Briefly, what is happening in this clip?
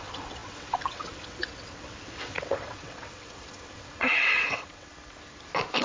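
A man swallows a drink with a few small glass and gulping clicks.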